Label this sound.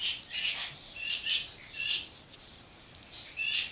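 rooster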